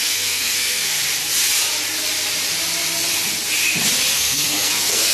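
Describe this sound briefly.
Compressed-air paint spray gun hissing steadily as it sprays paint onto motorcycle parts, swelling louder a few times.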